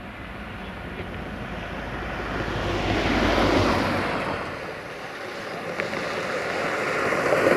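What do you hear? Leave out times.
Two cars passing one after the other, each a rush of tyre and engine noise that swells and fades.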